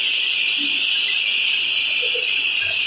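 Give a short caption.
Air spray gun hissing steadily as it sprays PU matt polish onto wood.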